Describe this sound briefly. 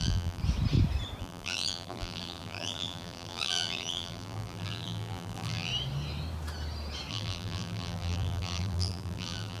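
Small birds chirping and trilling in the background over a low rumble.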